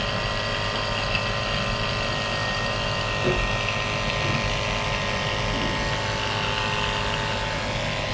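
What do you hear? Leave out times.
Air-conditioning vacuum pump running steadily, pulling a vacuum on the refrigerant lines: a constant motor whine with several fixed tones.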